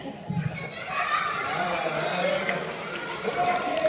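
Many children's voices talking over one another, swelling about a second in, in a large hall.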